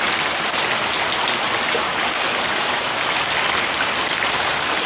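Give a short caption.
Steady rain falling: an even, bright hiss dotted with many small ticks of single drops.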